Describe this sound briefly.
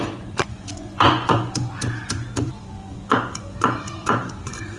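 Cleaver chopping garlic and chillies on a round wooden chopping board.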